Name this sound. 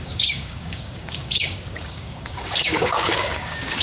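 water, bird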